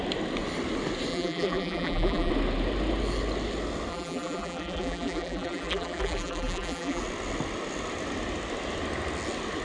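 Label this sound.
flowing water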